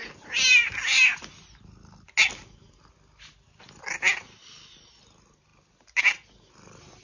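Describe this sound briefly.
Domestic cat meowing.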